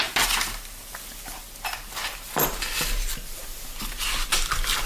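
Hands opening a zippered hard-shell carrying case and handling what is inside: scattered clicks and rustling, with a sharp click about two and a half seconds in and busier zip-and-handling noise after it.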